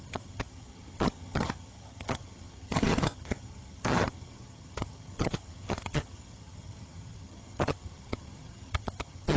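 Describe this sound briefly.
Radio static from an analog FPV video receiver's audio channel.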